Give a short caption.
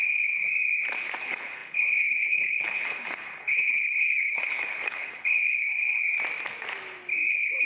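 A steady high-pitched tone alternating with loud bursts of circus audience noise.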